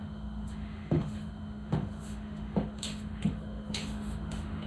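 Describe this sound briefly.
About eight irregular sharp taps and knocks.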